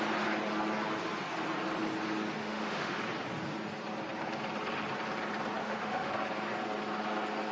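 Motorcade cars driving past one after another, the tyre and engine noise swelling as each goes by, over a steady droning hum.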